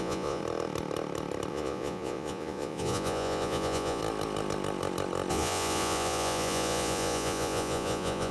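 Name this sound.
chainsaw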